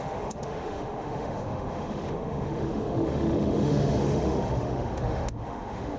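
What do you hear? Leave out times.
Road traffic passing on the bridge.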